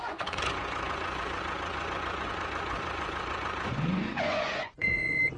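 A tractor-like engine running steadily with a low rumble, as the toy tractor drives, with a short rising note about four seconds in. Near the end it cuts out briefly and a single steady high beep sounds.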